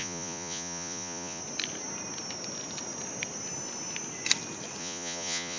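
A steady, high-pitched insect drone of cicadas or crickets fills the forest, with a few sharp clicks and rustles from a knife working mushroom stems and dry leaf litter, the loudest about two-thirds of the way through.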